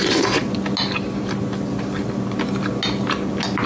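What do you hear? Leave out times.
Close-up eating sounds of a person finishing Korean rice cake soup (tteokguk).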